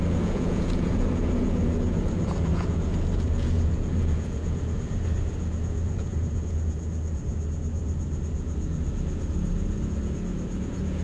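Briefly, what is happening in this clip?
A steady low rumble or hum with a thin, faint high-pitched whine over it, and a few faint ticks.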